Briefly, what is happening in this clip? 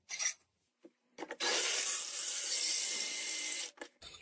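A run of hand-tool workshop sounds.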